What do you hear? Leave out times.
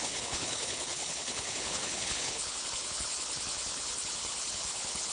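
Laser engraving machine marking a powder-coated manifold: a steady machine hiss and hum whose tone shifts a few times as the engraving goes on.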